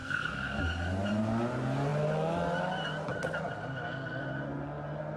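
Car launching hard with the clutch popped: the tires squeal for about four seconds while the engine's revs climb as it accelerates away.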